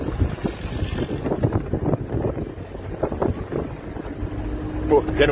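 Low rumble of a moving vehicle with wind buffeting the microphone, under indistinct voices; a man starts speaking clearly about four and a half seconds in.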